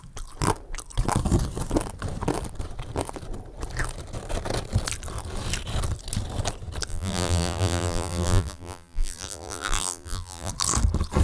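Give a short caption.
Crisp cassava chips being bitten and chewed: a dense, irregular crackle of crunches.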